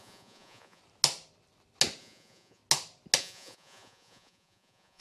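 Click-type torque wrench clicking as it reaches its set 25 newton metres on the rear shock absorber mounting bolts. There are five sharp clicks, irregularly spaced, and the first comes about a second in.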